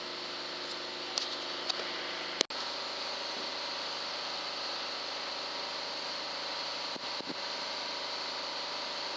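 Steady mechanical hum with several constant tones, like machinery or fans running, with a couple of faint clicks and a brief break about two and a half seconds in.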